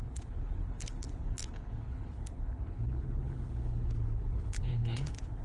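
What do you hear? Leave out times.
Steady low rumble of a car driving, heard from inside the cabin, with scattered sharp clicks.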